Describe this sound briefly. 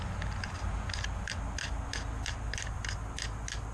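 Small metal clicks and taps from a Daiwa spinning reel being reassembled by hand, over a steady low hum.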